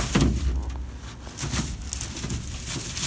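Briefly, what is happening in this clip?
Dry straw bedding rustling in fits and starts as rabbits dig into it and pull it about.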